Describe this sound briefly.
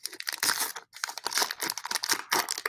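Wrapper of a baseball card pack being torn open and crinkled by hand: a run of quick crackling tears and rustles.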